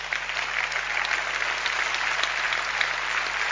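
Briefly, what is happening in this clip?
A large audience applauding.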